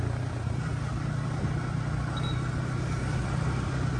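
Motorcycle running at a steady cruising speed, its engine note a constant low hum under a steady rush of wind and road noise.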